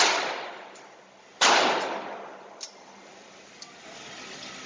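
Two pistol shots about a second and a half apart, each with a long reverberating tail in an enclosed indoor range, followed by a few faint clicks.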